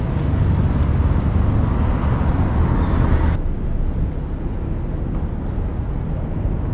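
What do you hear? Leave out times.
Town-street traffic noise with low wind rumble, heard while riding a bicycle.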